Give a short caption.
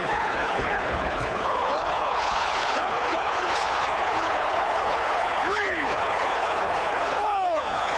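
Arena crowd noise at a boxing match: a steady, dense din of many voices with no breaks.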